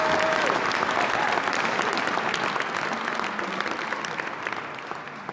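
A crowd applauding, the clapping dying away gradually.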